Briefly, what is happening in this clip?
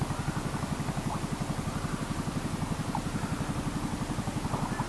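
A small engine running steadily, a low, fast, even beat that holds through.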